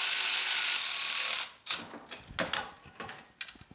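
Milwaukee cordless ratchet running with a steady whine for about a second and a half, driving a bearing retainer bolt down snug on a Muncie four-speed's aluminium case. It is followed by several light clicks and knocks.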